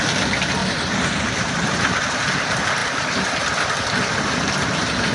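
Small hailstones and rain falling steadily onto parked cars, roofs and the hail-covered ground: an even hiss of countless tiny impacts as the hailstorm begins to ease.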